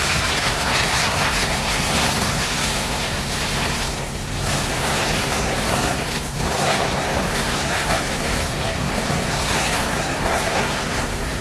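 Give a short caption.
Fire hose stream rushing and hissing into a burning building over the steady drone of a running engine.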